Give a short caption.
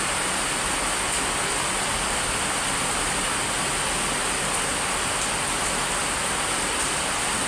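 Steady rain falling, an even hiss with no let-up, with a few faint light knocks.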